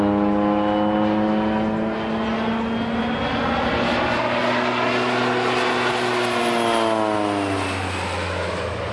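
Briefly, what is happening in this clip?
Pacific Aerospace PAC 750XL's Pratt & Whitney Canada PT6A turboprop engine and propeller in flight: a steady propeller drone with a faint high turbine whine above it.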